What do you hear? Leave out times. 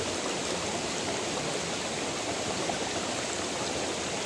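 Steady rush of a flowing stream.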